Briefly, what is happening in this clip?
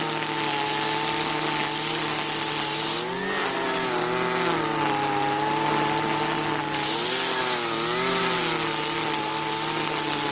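Husqvarna 323R two-stroke brushcutter running under load, held short of full throttle.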